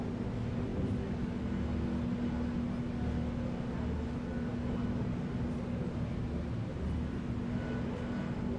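Steady hum and low rumble of a cruise ship under way, heard from on board, with one constant droning tone.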